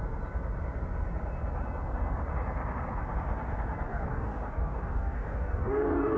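Union Pacific Big Boy 4014 steam locomotive approaching with a steady low rumble. About five and a half seconds in, its steam whistle starts blowing a long, steady chord of several tones, the loudest sound here.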